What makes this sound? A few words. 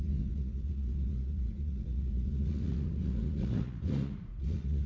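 truck engine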